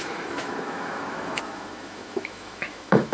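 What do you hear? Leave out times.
Hands working in a bucket of soapy foam while washing glass bottles, a crackly rustling of suds.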